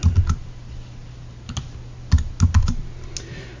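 Keystrokes on a computer keyboard, a few scattered clicks in two short flurries, one near the start and one around the middle, as text in a form field is corrected to capital letters.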